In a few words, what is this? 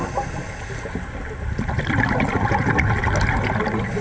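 diver bubbles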